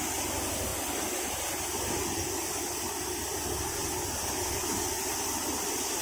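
A paddy thresher running steadily, its threshing drum and fan making a dense continuous rush as grain pours from the chute. A low engine hum runs beneath it, from the tractor behind the thresher.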